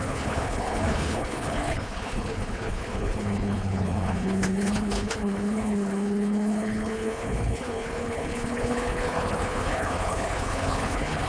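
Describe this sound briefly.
BMW E36 Spec3 race car's straight-six engine heard from inside the cockpit at racing speed: the engine note climbs steadily, drops back at each upshift and climbs again.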